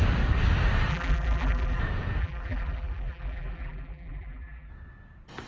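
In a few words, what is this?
airplane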